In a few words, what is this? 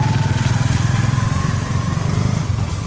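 engine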